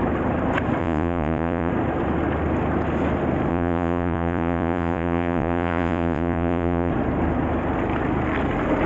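Fishing boat's engine running with a steady low hum, under an even rush of wind and water.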